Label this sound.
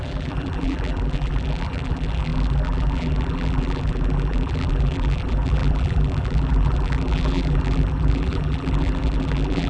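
ambient hum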